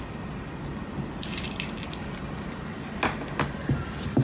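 A few faint light clicks and taps as roasted gram and nut pieces are set into a cloth-lined steel idli plate and the small bowl is handled, over a low steady hum.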